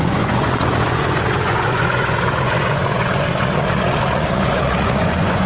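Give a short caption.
Class 37 diesel locomotive 37407, its English Electric V12 engine running under power, with wheel and rail noise as it passes.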